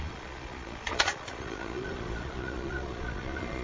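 Rumble of a coal train's last cars rolling over the crossing, fading away within the first moments, followed by a few sharp clanks about a second in. Then the railroad crossing warning bell keeps dinging in quick, even strokes.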